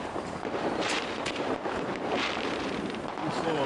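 Fireworks going off: a string of sharp bangs and pops, with longer crackling bursts about a second in and again at about two and a half seconds.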